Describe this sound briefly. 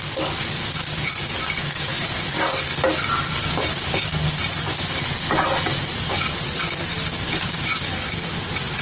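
Wooden spatula stirring and scraping a spiced onion-and-lentil mixture around a non-stick frying pan, with the oil sizzling in a steady hiss underneath.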